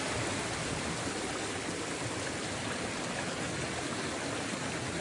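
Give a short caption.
Fast-flowing river rushing and churning over smooth rock slabs and boulders: a steady, loud wash of white water.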